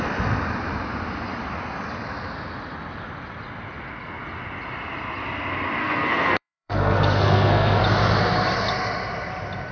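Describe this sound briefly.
City street traffic: cars passing.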